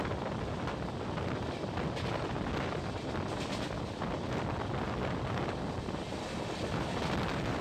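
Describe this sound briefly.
Heavy wind buffeting the microphone at the open door of a fast-running express passenger train, over the steady rumble and clatter of its wheels on the rails.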